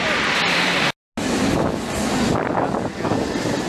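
Incredible Hulk steel roller coaster train running along its track in a test run. About a second in the sound breaks off abruptly at an edit, and wind buffeting the microphone follows, with voices of people in the crowd.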